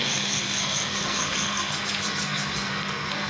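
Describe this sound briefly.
Vehicle engine idling with a steady low hum.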